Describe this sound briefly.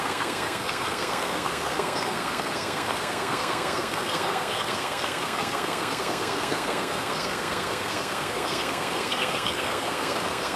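Steady rushing of a forest stream.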